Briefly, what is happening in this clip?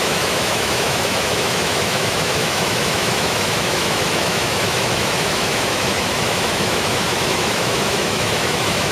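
Water released through a dam's sluice gate, rushing and churning white over rocks below in a steady roar of noise.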